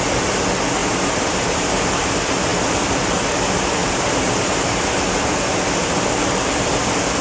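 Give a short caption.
Ōko Falls, a tall waterfall on Yakushima, plunging down a rock face into its pool: a steady, unbroken rush of falling water that spreads from low rumble to high hiss and never changes in level.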